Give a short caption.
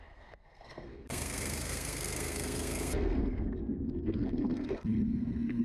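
Underwater hull-cleaning machine with two rotating brushes, heard from a camera mounted on it. It starts with a short loud hiss.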